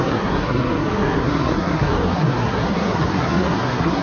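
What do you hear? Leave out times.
River water rushing and churning through a channel of boulders, a steady rush.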